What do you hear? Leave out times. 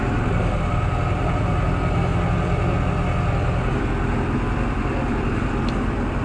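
Tractor engine running steadily at an even pitch while driving a Samasz P6-771 rotary tedder through cut grass.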